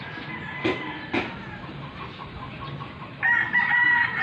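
Two sharp knocks about half a second apart, then a rooster crowing once, a long held call starting about three seconds in.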